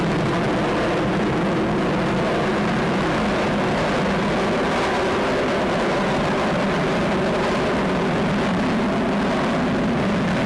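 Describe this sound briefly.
Avro Vulcan bomber's four Olympus turbojet engines in a flying display. A loud, steady jet roar with several steady droning tones beneath it, holding level throughout.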